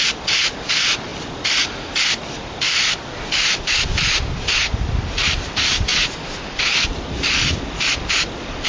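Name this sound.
spray paint can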